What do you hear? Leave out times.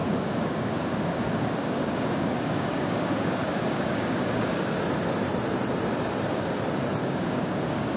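A wide river waterfall running high with rain-swollen, foamy water, pouring over the drop in a steady, loud rush.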